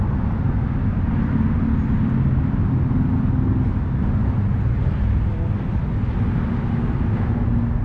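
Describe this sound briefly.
Steady rumble of wind over the microphone of a camera on a moving bicycle, mixed with city street traffic.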